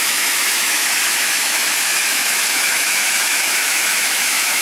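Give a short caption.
Small waterfall and rocky stream rushing steadily, growing gradually louder.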